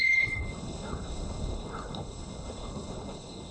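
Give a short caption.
Clinks from a sheet-metal charcoal chimney starter being handled: a couple of light clicks.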